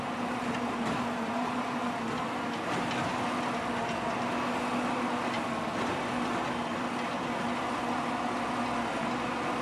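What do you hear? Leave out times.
Engine of a rail-mounted track maintenance machine from a tie gang running with a steady drone.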